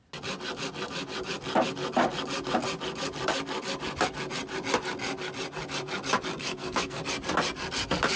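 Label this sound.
bamboo cutting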